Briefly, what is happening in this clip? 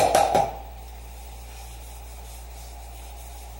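Stainless-steel pans being washed at a sink.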